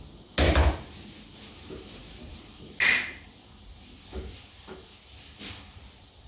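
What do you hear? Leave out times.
A few household knocks.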